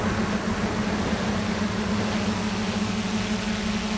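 Drone's electric motors and propellers running steadily in flight, a constant hum over a rushing hiss, heard from the camera on board.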